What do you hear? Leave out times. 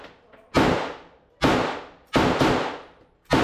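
Gunshots in slow, steady single fire.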